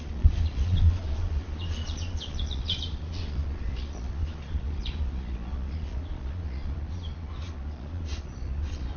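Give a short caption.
Small birds chirping in short, scattered calls.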